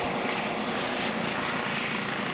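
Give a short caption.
Eurocopter EC155 helicopter's twin turboshaft engines, main rotor and Fenestron ducted tail rotor running steadily as it hovers low and settles in to land. A steady whine rides over the rotor noise.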